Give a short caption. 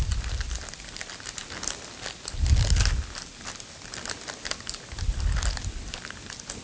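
Plastic zip-top bag crinkling as gloved hands squeeze and knead polyvinyl alcohol and sodium borate solution together into slime.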